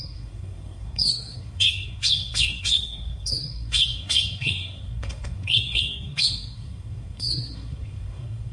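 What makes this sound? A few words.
sunbird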